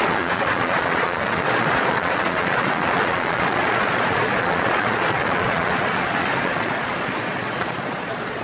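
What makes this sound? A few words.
floodwater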